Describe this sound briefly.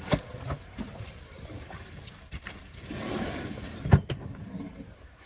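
African elephant working wet mud in a wallow with her foot and trunk: irregular squelching and slapping of mud, with a few sharp thuds.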